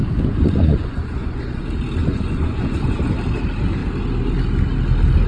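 Diesel engine of a Shuttlewagon railcar mover running as it moves slowly along the track, a continuous uneven low rumble.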